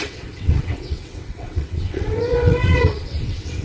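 A single drawn-out animal call lasting about a second, starting about halfway through, over a faint low background rumble; a short click comes just at the start.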